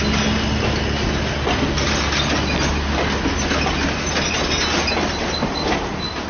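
A slow passenger train rolling through the rail yard: a steady low rumble with scattered clicks and clanks from the wheels and cars, fading near the end.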